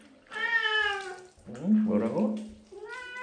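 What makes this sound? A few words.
cat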